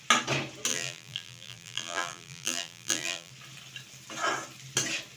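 Metal spatula scraping and stirring diced vegetables, peanuts and scrambled egg around a metal kadai as they stir-fry, in quick irregular strokes of about one or two a second, with a lull near the middle.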